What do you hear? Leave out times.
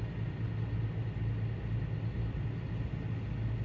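Tractor engine running steadily, heard from inside the cab.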